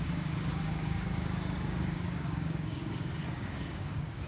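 A small engine, such as a motorbike's, running with a steady low hum that is strongest for the first few seconds and then eases off, over general street noise.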